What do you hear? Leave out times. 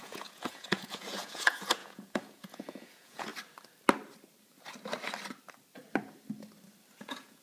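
Cardboard carton of a Kinder Surprise three-pack being torn open by hand. Sharp snaps of the card.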